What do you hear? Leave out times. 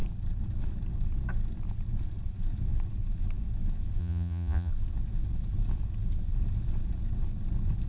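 Renault Clio driving along a rough dirt trail, heard from a camera on its hood: a loud, steady low rumble of the car on the move.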